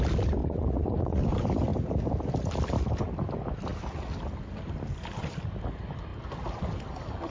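Wind buffeting the microphone: a dense, fluttering low rumble that eases off gradually.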